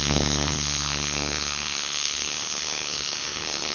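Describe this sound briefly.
Coil tattoo machine buzzing steadily as its needle works into the skin.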